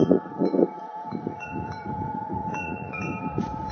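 Tubular wind chimes ringing: notes at several pitches struck one after another, each left to ring on and overlap, over a low rustling noise.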